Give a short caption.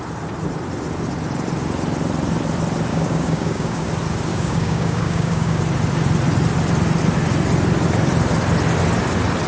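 A passing engine.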